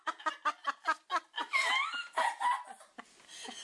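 A girl laughing hard in a rapid run of short breathy bursts, about six a second, breaking into high squeals of laughter, too helpless with laughter to keep reading aloud.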